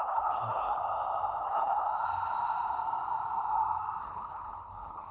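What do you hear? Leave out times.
A woman's audible breathing during a Pilates roll-down.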